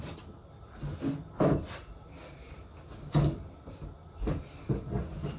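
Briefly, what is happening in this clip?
Kitchen worktop handling while chapati dough is shaped by hand.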